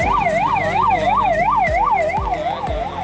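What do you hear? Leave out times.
Vehicle siren in a fast yelp.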